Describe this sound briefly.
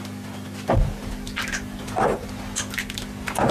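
A steel ladle scooping thick creamy dessert from a steel pot and pouring it into a steel bowl.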